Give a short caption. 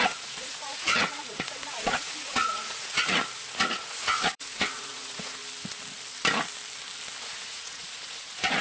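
Metal spatula scraping and stirring shallots and curry paste frying in a large wok, over a steady sizzle.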